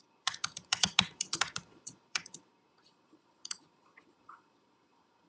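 Computer keyboard being typed on: a quick run of about a dozen keystrokes entering a password, then one more click about a second later.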